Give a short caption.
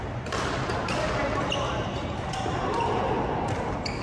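Badminton rackets striking shuttlecocks in repeated sharp pops, from this court and neighbouring ones, with court shoes squeaking on the floor and a murmur of voices, echoing in a large sports hall.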